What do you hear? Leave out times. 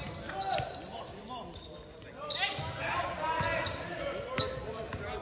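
Basketball dribbled on a hardwood gym floor, its bounces sounding amid indistinct voices of players and onlookers, in a large gym hall.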